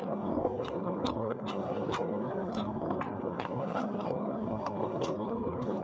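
Close-up chewing of pork leg meat, with wet mouth clicks and smacks at irregular intervals over a steady low background noise.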